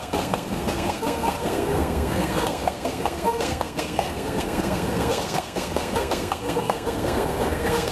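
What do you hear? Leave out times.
Freight train of loaded covered hopper cars rolling past close by: a steady heavy rumble with wheels clicking over the rail joints throughout.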